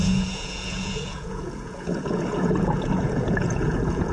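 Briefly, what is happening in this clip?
Scuba diver breathing through a regulator underwater.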